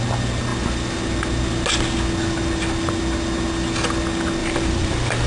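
Steady low electrical hum and hiss on a handheld camcorder's recording, with a few light clicks of handling noise. The sharpest click comes about one and a half seconds in, and a smaller one near the end.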